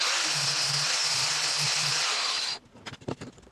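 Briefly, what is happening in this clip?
Angle grinder fitted with a sanding disc running against a pine pallet board, sanding it smooth.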